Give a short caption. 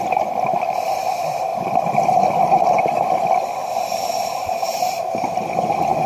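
Scuba regulator breathing underwater.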